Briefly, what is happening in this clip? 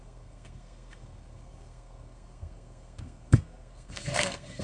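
Scattered clicks, knocks and rubbing as hands handle and assemble the small metal and plastic parts of a DIY camera dolly, screwing a camera mount onto its plate and setting the wheeled dolly down.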